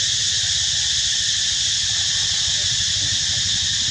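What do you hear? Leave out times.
A chorus of insects droning steadily at a high pitch in several layered bands, with a faint low rumble underneath.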